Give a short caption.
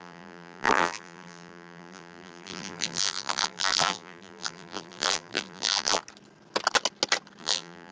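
Plastic wrap and foil trading-card packs being torn open by hand: sharp crinkling and ripping in irregular bursts, with short quiet gaps between them.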